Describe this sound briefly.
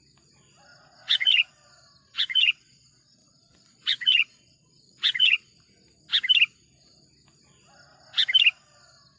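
Sooty-headed bulbul calling vigorously.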